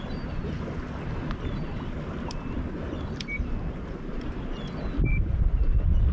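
Sea water lapping against a stone pier with wind, a few faint short chirps and clicks, and a sharp knock about five seconds in, after which wind buffets the microphone.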